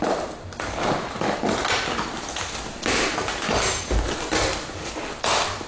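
A small cardboard box being opened by hand: an irregular run of scrapes, rustles and light taps from the packaging.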